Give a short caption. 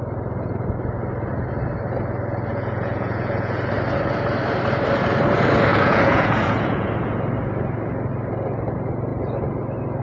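Steady road and wind noise from travelling along a road by vehicle, with another vehicle passing.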